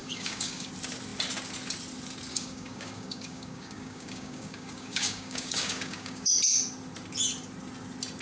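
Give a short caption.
Scattered clinks and clatters as a hawk-headed parrot moves about its cage and dishes, a few louder bunches of them, over a steady low hum.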